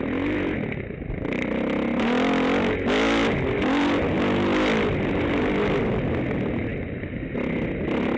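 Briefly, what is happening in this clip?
Enduro dirt-bike engine close to the microphone, revving up and down over and over as it rides the trail, with knocks and rattles from the bike over bumps.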